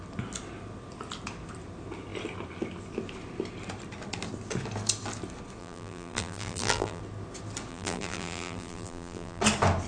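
Plastic fork clicking and scraping against a styrofoam takeout container, with faint chewing between. Scattered short clicks, a few louder ones about six and nine seconds in.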